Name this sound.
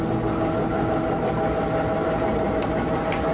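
machinery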